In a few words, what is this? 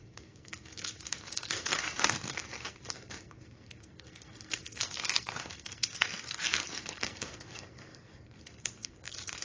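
card packs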